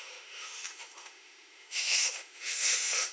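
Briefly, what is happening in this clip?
Close-miked eating of soy-sauce marinated rock crab.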